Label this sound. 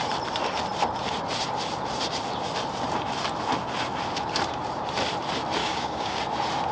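scrub brush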